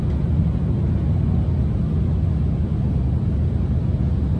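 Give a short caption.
Steady low road and wind rumble from a Mercedes eActros electric truck running at top speed. There is no engine note, only tyre and wind noise, because the truck is battery-electric.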